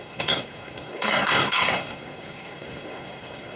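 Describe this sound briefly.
Metal cookware clinking.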